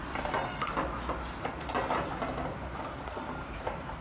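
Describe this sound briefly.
Scattered light clicks and taps of LED headlight bulbs and their small boxes being handled.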